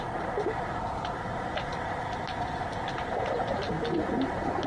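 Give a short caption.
Underwater sound through a GoPro's waterproof housing.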